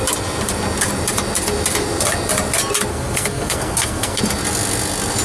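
Metal spatulas tapping, chopping and scraping on the frozen steel pan of a rolled ice cream machine, giving quick, irregular clicks and scrapes over a steady low hum.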